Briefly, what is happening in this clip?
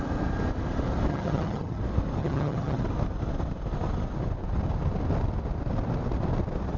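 Motorcycle riding on the road.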